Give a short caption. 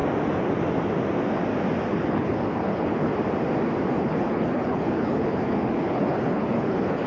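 Swollen mountain stream rushing over rocks and down a small waterfall, loud and steady throughout; the water is running high after rain.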